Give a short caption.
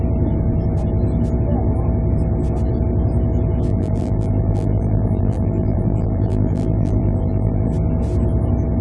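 Steady low hum with one constant mid-pitched tone running through it, unchanging throughout.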